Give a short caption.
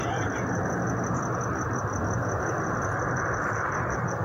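A cricket trilling steadily at a high pitch in rapid pulses.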